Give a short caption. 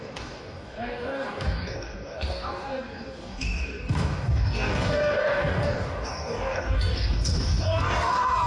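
Volleyball being struck and bouncing in a large gymnasium: sharp slaps that ring in the hall.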